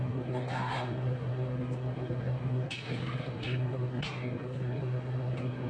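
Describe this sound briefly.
Metal ladle stirring and scraping sauce and sesame seeds in a steel wok.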